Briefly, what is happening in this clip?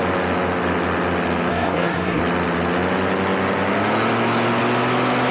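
Paramotor engine and propeller run up for takeoff.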